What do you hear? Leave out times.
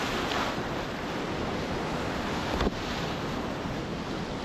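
Whitewater cascade rushing loudly and steadily, with wind buffeting the microphone.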